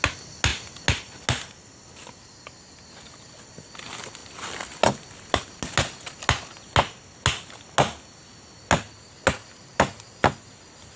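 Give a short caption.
Machete chopping wood with sharp strikes: a quick burst of four.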